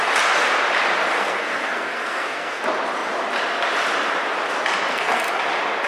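Ice hockey play in an arena: a steady hiss of skates on the ice and rink noise, with a few sharp clacks and knocks of sticks and puck, the strongest near the end.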